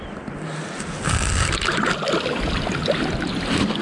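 Denim clothing rubbing and rustling against the camera's microphone, with a loud scuffing burst about a second in, followed by small clicks and rustles.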